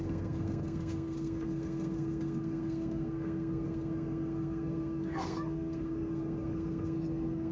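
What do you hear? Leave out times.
Steady cabin noise inside an Airbus A320 on the ground with its engines at idle: a constant hum carrying one strong steady tone.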